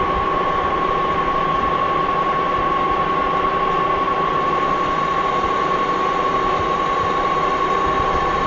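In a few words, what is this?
jig borer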